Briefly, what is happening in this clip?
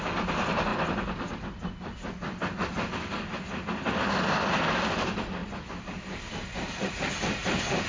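Steam locomotive hauling a train, its exhaust beating in quick chuffs over a steady hiss of steam.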